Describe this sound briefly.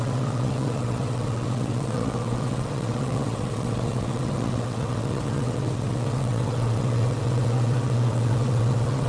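Car engine running at a low, steady speed, a constant drone, as the car creeps along a grass track.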